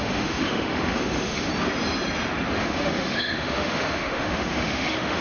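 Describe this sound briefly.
Freight train of covered wagons rolling past, wheels clicking steadily over rail joints, with several brief high flange squeals.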